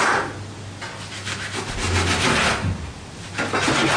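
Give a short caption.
Plastic dough scraper scraping and cutting through bread dough against a floured wooden tabletop, with hands rubbing and pressing the dough on the wood.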